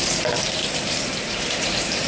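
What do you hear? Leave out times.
Breaded chicken nuggets pan-frying in oil.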